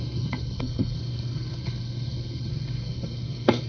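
A few light clicks and taps of a lock plug and its small metal pins being handled and set into a wooden pinning tray, with a sharper click near the end, over a steady low hum.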